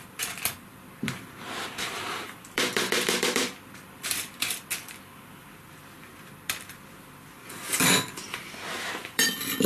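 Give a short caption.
A metal spoon scooping expanded-clay pellets and ZeoFlora granules and tipping them into a plastic orchid pot: repeated dry rattling pours of the small stones, with clinks of the spoon, separated by short pauses.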